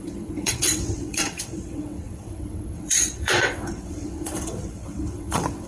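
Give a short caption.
Steel spoon and dishes clinking: a series of sharp separate clinks.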